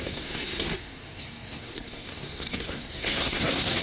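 Downhill mountain bike crashing on a rocky trail: scattered clicks and clatter of bike and stones, then a louder scraping rush of gravel about three seconds in.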